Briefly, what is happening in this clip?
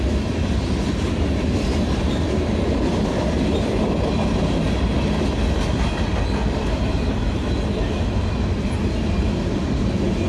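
Freight cars of a passing manifest train, steel wheels rolling steadily over the rails at speed.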